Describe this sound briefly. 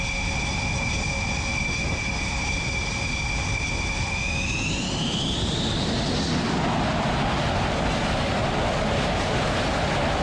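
Dassault Rafale's twin turbofan jet engines running on a carrier catapult.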